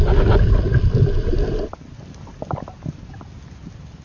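Underwater sound heard through a camera housing: a low, muffled rumble that drops away suddenly about two seconds in, leaving a quiet underwater background with a few small clicks.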